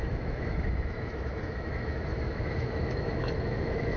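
Steady low rumble, easing off just before the end, with a few faint taps of a chef's knife cutting through a tomato onto a plastic cutting board.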